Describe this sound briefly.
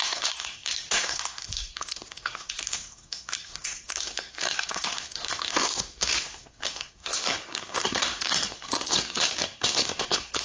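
Sticky crackling and tearing of glossy slime pulled away from plastic containers.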